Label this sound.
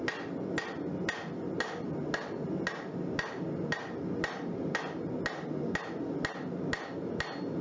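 hammer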